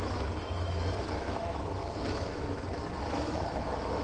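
Steady low rumble of the burnout car's supercharged V8 running at a standstill, with crowd cheering and applause over it that swells and fades a few times.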